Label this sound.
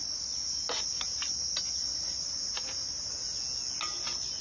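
cricket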